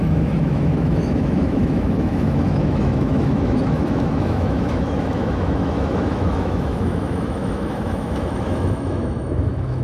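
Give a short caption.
Union Pacific passenger cars rolling over a timber trestle, a steady rumble of steel wheels on rail.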